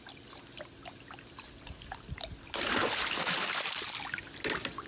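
Water rushing and splashing for about a second and a half as a mesh dip net is worked at the surface to scoop a shrimp, after a quiet start with faint small clicks. A single sharp knock follows shortly before the end.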